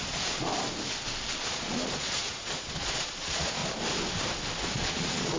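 Clear plastic wrapping crinkling and rustling as it is pulled off a latex prop, a continuous irregular crackle.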